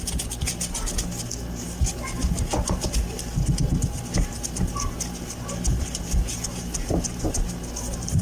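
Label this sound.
dough handling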